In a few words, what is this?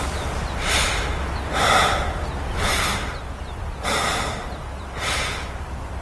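breathing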